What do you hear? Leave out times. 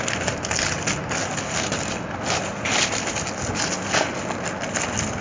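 Clear plastic packaging crinkling and rustling in irregular crackles as it is handled.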